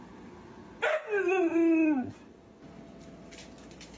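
A husky gives one drawn-out, wavering howl-like whine about a second in, dropping in pitch at the end. Faint clicks follow.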